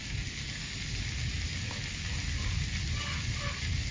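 Rice-flour surabi batter sizzling quietly and steadily as it cooks in a non-stick mini martabak mould.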